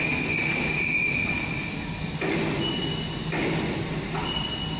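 Machinery noise in a large factory hall: a steady low hum with a high whine, broken twice by sudden metallic clanks about a second apart.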